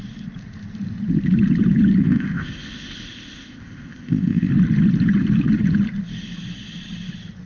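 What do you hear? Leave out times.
Scuba diver breathing through a regulator underwater.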